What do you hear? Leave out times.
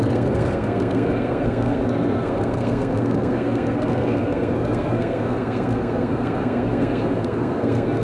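Steady road and engine noise of a car cruising at freeway speed, recorded on a camera microphone.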